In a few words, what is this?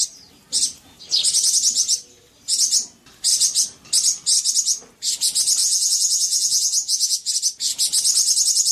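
songbird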